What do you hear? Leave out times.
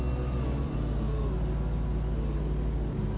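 Aerolite 103 ultralight's engine and propeller running while taxiing, the engine note stepping up and down in pitch several times with the throttle.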